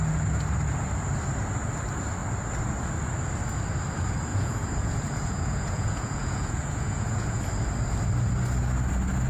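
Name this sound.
insects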